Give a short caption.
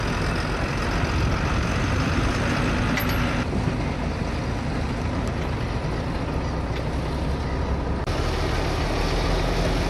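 Heavy diesel vehicles running: first a skip-loader truck, later a wheel loader, with a low steady engine hum. The sound changes abruptly several times where shots are cut together.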